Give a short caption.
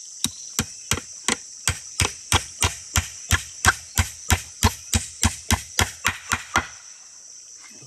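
Nails being driven into a wooden plank with the back of a hatchet.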